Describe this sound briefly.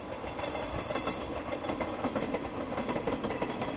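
Four-car JR West 381-series electric limited express train passing, its wheels clicking over the rail joints.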